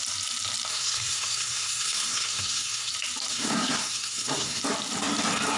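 Chopped onion frying in hot oil with mustard seeds, cumin and curry leaves in a kadhai: a steady sizzle with fine crackling, turning louder and busier from about three seconds in.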